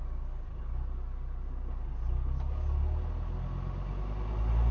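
Classic Mercedes G-Wagen diesel engine running as the truck is driven, heard from inside the cab: a steady low drone that swells louder near the end.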